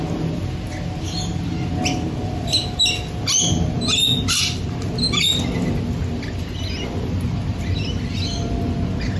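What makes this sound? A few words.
lorikeet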